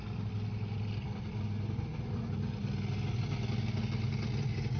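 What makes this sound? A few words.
monster truck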